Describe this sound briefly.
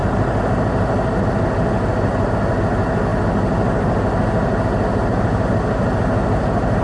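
Steady helicopter engine and rotor noise heard from inside the cabin: a fast, low, even throb with a constant whine above it.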